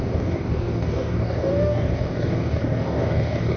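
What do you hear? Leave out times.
Inboard engine of a wooden abra water-taxi boat running steadily underway: an even, low drone that does not change.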